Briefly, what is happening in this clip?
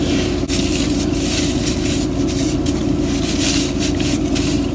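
Chewing and biting into a chicken sandwich, with soft mouth clicks and a sip through a straw, over a steady low hum in a car cabin.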